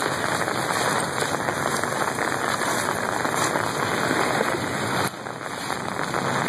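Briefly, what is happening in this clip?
Steady rain, an even hiss.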